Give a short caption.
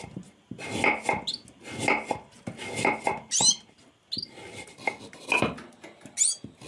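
Kitchen knife slicing a peeled potato on a wooden cutting board: the blade knocks on the board in a steady run of strokes.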